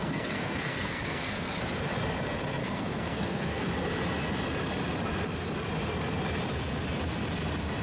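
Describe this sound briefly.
Diesel freight locomotive's multi-chime air horn sounding a series of long blasts, one of them sliding down in pitch.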